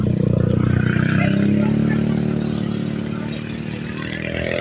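A motor vehicle engine running past: a steady low hum that fades gradually over several seconds.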